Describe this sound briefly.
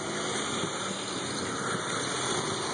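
Street traffic: cars driving past on the road.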